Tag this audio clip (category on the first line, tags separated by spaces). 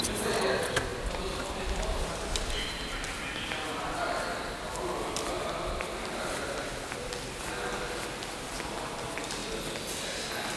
Soundscapes > Indoors
effects elevator sound